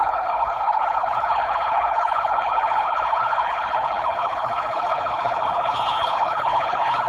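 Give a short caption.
Many vehicle sirens wailing at once in a dense, overlapping chorus, their pitches rising and falling out of step with one another.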